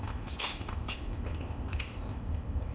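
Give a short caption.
A person biting and chewing grilled chicken and rice close to the microphone, with many small scattered mouth clicks and smacks. A steady low hum runs underneath.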